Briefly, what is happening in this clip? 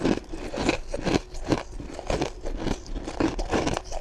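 Ice bitten and chewed close to a microphone: a dense, irregular run of sharp, crackly crunches, including frost-coated ice chunks bitten off by hand.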